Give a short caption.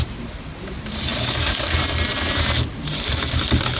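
Miniature tracked robot driving on plastic link tracks: its small geared micro servo drive motors whir and the tracks rattle.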